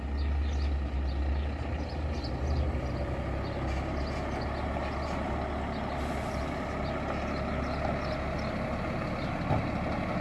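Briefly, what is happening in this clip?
Scania tractor-trailer's diesel engine working hard under load up a dirt grade, a steady low drone with a slightly wavering pitch.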